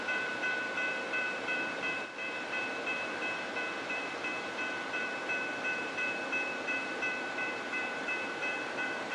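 Railroad grade-crossing bell ringing steadily at about two strokes a second, over the even noise of the Amtrak passenger train.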